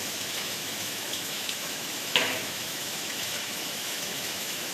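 Steady hiss of background noise with no pitch to it, and a single sharp tap about halfway through.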